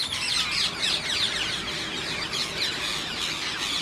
Garden of Remembrance, London Borough of Lewisham, London, UK - Ring-necked Paraket roost very close
This is slightly later at the thousand strong parakeet roost when it is beginning to quieten as night falls. It's easier to hear individual birds some of which are only a few meters away.